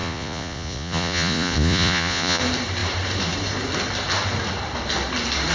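Room noise with a steady low hum, papers and document folders being shuffled and handled, and one dull thump about one and a half seconds in.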